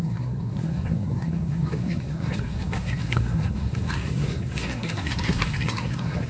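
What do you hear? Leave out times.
A steady low mechanical hum and rumble.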